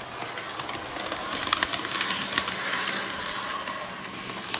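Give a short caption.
KATO HO-gauge EF81 electric locomotive model running along the track, its motor humming steadily and its wheels clicking sharply over rail joints and turnout.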